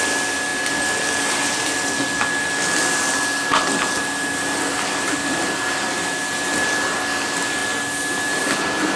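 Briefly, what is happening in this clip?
Drum-type canister vacuum cleaner running steadily with a constant high whine, its floor head drawn over carpet sucking up scattered debris.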